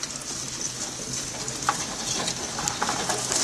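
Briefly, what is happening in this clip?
Djungarian dwarf hamsters running in a plastic exercise wheel: the wheel clicks and rattles irregularly as it spins, with the scurry of small feet on the plastic.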